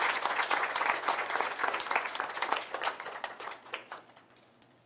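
Small audience applauding, a dense patter of hand claps that thins out and dies away about four seconds in.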